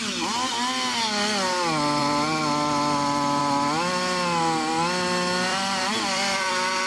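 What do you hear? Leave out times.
A Stihl chainsaw running at high revs.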